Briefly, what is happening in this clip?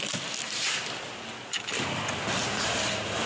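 Hands handling a large cardboard box and picking at its packing tape: irregular crackles, scrapes and taps of cardboard and tape.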